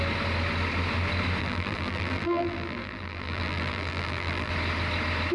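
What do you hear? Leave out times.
Heavy diesel truck engine of a Mercedes-Benz Actros hook-lift running steadily under load, driving the hydraulic hook arm as it pulls a roll-off container up onto the truck bed.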